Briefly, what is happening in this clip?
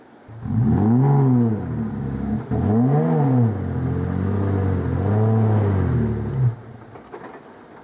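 Toyota Landcruiser 80 series engine revving under load on a steep clay hill climb.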